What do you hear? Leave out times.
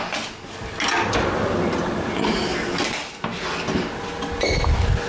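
Light knocks and clicks of a metal pizza pan being handled.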